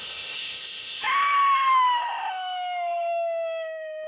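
A man's voice: a breathy hiss, then one long, high falsetto wail that slides slowly down in pitch and is held.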